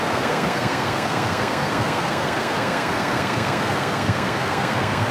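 Waterfall and rocky jungle stream rushing steadily, a continuous even sound of falling water.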